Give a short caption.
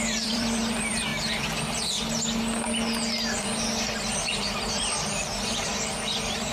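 A flock of starlings chattering: many short, overlapping falling whistles and chirps, with a low steady hum coming and going underneath.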